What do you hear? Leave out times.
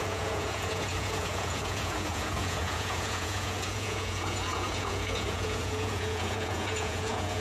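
Hitachi hydraulic excavator's diesel engine running steadily while it loads sand into a dump truck.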